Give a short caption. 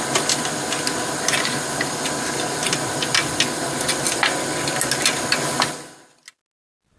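Scattered small metallic clicks and taps of hands and tools working screws and parts on a Dell PowerEdge R710 server's steel chassis.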